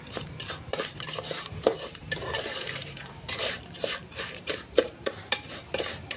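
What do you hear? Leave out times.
Slotted metal spoon stirring raw popcorn kernels around a stainless steel pot, scraping and clinking against the metal in a quick, uneven series of strokes.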